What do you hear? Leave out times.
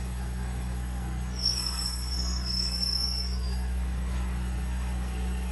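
Norfolk & Western J-class steam locomotive No. 611 rolling slowly with a steady low rumble.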